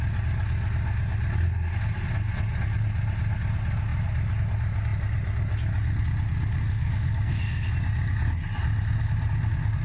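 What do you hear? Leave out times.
Scania V8 diesel truck engine idling steadily, heard up close at its side exhaust pipe.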